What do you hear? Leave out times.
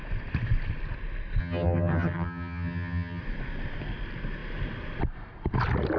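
Rough surf breaking and water sloshing and splashing right at the camera at the sea surface, with several louder surges.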